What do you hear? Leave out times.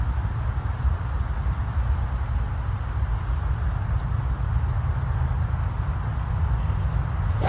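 A steady, shrill insect drone over a low rumble.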